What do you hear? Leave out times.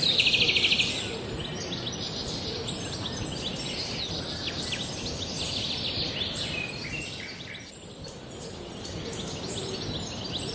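Looped outdoor nature ambience: a steady hiss with birds chirping.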